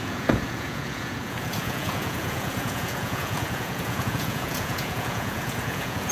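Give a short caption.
Steady outdoor road-traffic ambience, an even rush of passing vehicles.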